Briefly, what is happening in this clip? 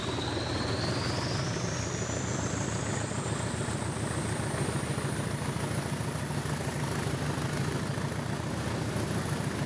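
English Electric Class 20 diesel locomotives thrashing out at full power: a deep, steady engine rumble.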